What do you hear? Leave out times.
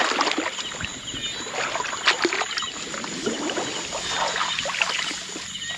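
A person wading slowly through shallow water among reeds and grass.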